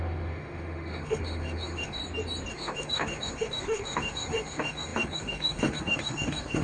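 Running footsteps on the wooden plank deck of a suspension bridge. They start about three seconds in and grow louder as the runner comes closer. Through most of it there is a steady run of short high squeaks, about four a second.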